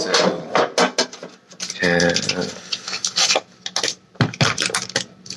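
Hands handling items in a metal lunch-box tin: rapid irregular clicks, taps and rustling of plastic packaging.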